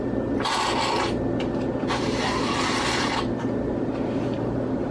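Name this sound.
marinade injector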